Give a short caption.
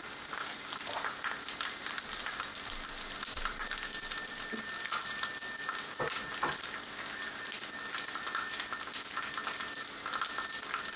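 Bacon rashers, black pudding and eggy bread frying in hot fat in a carbon steel frying pan: a steady sizzle with frequent small crackles and spits.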